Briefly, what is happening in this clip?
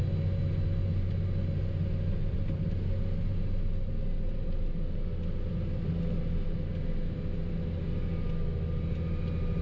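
Engine of a snow-plowing vehicle running steadily under load. Its pitch sags a little.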